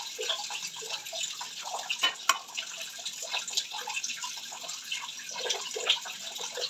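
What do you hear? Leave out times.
Water running steadily with a trickling, splashing patter.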